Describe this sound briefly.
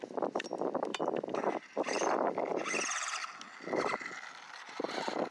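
A Redcat Volcano 18 small electric RC monster truck is driven in short bursts of throttle. Its motor whines up and down in pitch, and its tyres scrub over concrete and the ramps, with brief pauses between runs.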